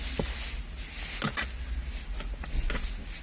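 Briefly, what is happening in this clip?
Slime being pressed into and pulled off a car's plastic cup-holder trim, making scattered small sticky clicks and pops over a low steady rumble.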